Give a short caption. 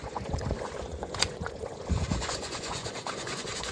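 Plov base (zirvak) of fried meat, onion and carrot with freshly added boiling water bubbling in a 10-litre kazan over a high wood fire, with many small pops and crackles.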